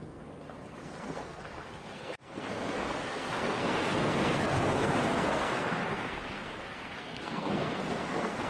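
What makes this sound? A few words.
ocean waves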